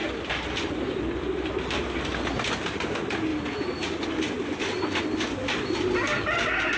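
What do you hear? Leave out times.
Farmyard birds: a steady low cooing throughout.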